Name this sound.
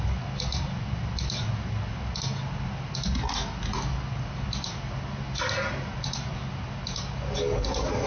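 computer mouse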